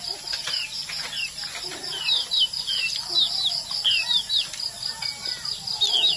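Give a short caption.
Outdoor rural ambience.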